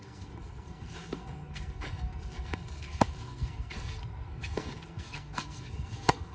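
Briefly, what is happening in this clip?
Tennis rally between two players.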